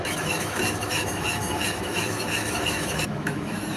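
Wire whisk beating custard mix into boiling milk in an aluminium pan, its wires scraping and clinking against the pan in quick regular strokes. The sound breaks off abruptly a little over three seconds in.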